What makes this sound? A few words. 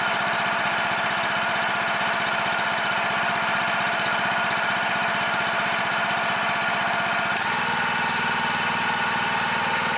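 small engine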